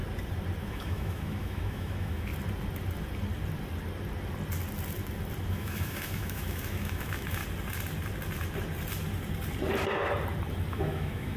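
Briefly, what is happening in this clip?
Dashi simmering in a clay donabe pot on a portable butane gas burner as thin wagyu slices are swished through it with chopsticks.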